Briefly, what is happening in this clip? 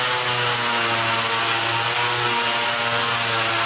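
Electric sander fitted with 220-grit sandpaper running steadily on a painted wooden tabletop, a constant motor hum that holds one speed throughout.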